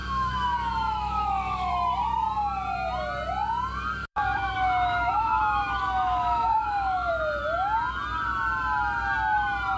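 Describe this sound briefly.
Sirens of several fire trucks wailing together, each rising and falling out of step with the others, over a low engine rumble.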